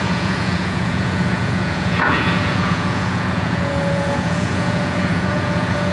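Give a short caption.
Steady low diesel drone of heavy mining machines: a Hitachi 870 excavator loading Caterpillar 777 haul trucks.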